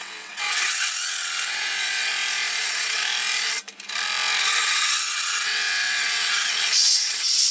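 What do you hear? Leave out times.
Wood lathe spinning a wood-and-resin vase while a hollowing tool cuts inside it: a faint steady cutting hiss over a low hum, with two brief dropouts.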